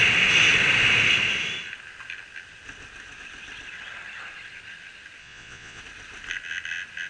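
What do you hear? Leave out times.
Skis running fast over groomed, packed snow with wind rushing over the helmet camera's microphone, a steady loud rush.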